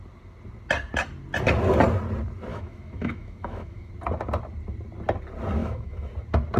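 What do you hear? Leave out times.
Clear acrylic enclosure being handled and shifted, with a wooden log and substrate inside.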